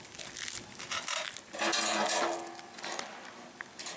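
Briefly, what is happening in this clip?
Metal boat-hoist column and frame beam clanking and scraping together as they are stood up and fitted, in several separate bursts, some ringing briefly.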